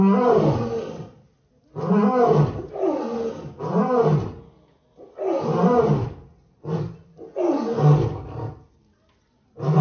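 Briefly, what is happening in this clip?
Male lion roaring.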